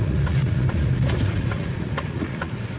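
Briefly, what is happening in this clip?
Engine and road noise heard from inside a moving Suzuki hatchback: a steady low hum that slowly fades.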